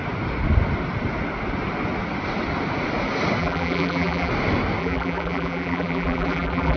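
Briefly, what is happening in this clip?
Wind buffeting the microphone in irregular gusts, with a steady rush of sea surf beneath.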